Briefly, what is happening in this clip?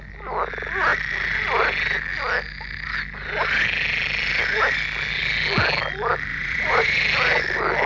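A chorus of male water frogs calling, overlapping runs of rapid pulsing croaks with only brief lulls. Each male calls by blowing up the paired vocal sacs at the corners of its mouth, advertising to females in the spring breeding season.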